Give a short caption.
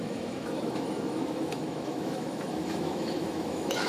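Busy noodle-shop kitchen.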